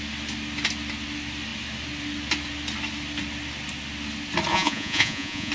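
Scattered light clicks and taps of steel blades being handled and shifted on a rock-strewn workbench, a few at first and a quick cluster near the end, over a steady low hum.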